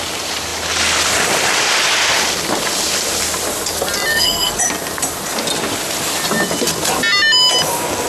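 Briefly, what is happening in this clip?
Skis sliding and scraping over packed snow.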